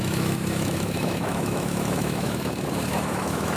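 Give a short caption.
Motorcycle engine running steadily under way, with wind and road noise.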